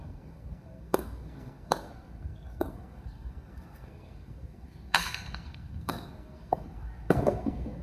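A hard jai alai pelota striking the fronton's concrete walls and floor and being caught in a wicker cesta: about eight sharp cracks at uneven intervals. The loudest come about four and a half and seven seconds in, each with a short ringing echo.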